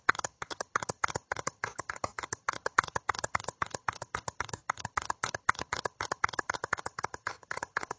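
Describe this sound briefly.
Fingertips tapping and rubbing close to a sensitive microphone, making a rapid, dense crackle of small clicks.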